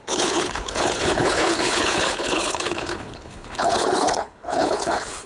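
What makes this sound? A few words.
ice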